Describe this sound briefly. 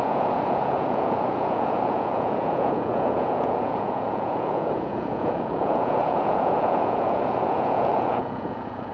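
Off-road motorcycle riding fast along a forest dirt track: engine running under load, mixed with wind rushing over the microphone.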